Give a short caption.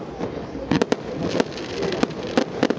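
Fireworks display.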